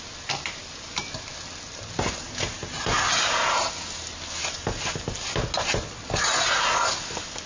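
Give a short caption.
Spoon stirring and scraping a thick, crumbly mix of ghee-roasted whole-wheat flour and jaggery around a non-stick pot, in repeated scraping strokes with the spoon knocking against the pot now and then.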